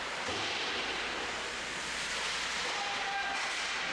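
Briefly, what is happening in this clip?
Ice hockey skates scraping and carving on rink ice, several scrapes one after another.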